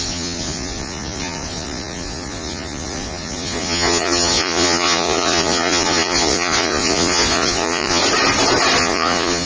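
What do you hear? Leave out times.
Food frying in a pan over a gas burner, a steady hiss.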